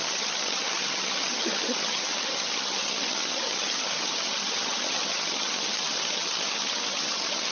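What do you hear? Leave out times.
Waterfall rushing: a steady, even hiss of falling water.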